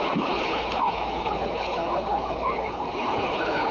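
Seawater splashing, with a steady wash of water noise and people's voices and calls around.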